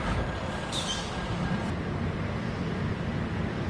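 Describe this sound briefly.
Norfolk Southern diesel-electric locomotives running, with a steady low engine rumble and rolling wheels on rail.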